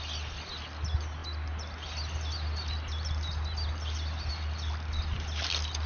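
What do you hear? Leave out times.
Riverside ambience in spring: small birds chirping over a steady low rumble.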